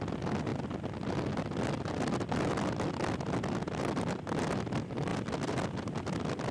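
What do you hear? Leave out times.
Motorcycle riding at road speed.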